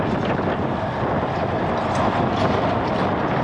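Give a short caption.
GasGas ES700 enduro bike's single-cylinder four-stroke engine running as the bike is ridden, with wind noise on the microphone.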